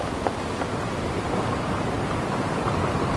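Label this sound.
car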